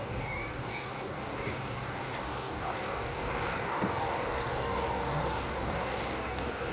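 Birds chirping in short scattered calls over a steady low hum.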